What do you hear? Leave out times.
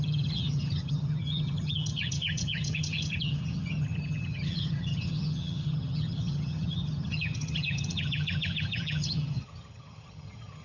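Birds singing and calling in short chirps and fast trills, over a steady low rumble.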